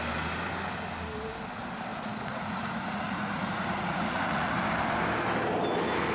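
Pickup truck driving past on a paved road: its engine and tyre noise swell to the loudest point about five and a half seconds in, then fade as it drives away.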